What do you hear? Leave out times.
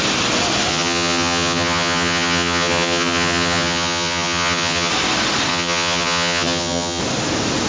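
Steady rushing noise of factory machinery or air extraction running throughout, with a faint low hum that comes and goes.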